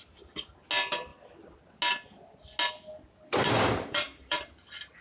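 Copper pipe and a tube bender being handled, making a string of sharp metallic clicks and knocks, some with a short ring, about one every half-second to second. A longer scraping rattle comes about three and a half seconds in.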